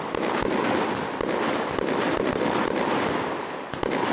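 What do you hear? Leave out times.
Fireworks going off in rapid succession: a continuous rushing hiss with many sharp, irregularly spaced cracks and bangs.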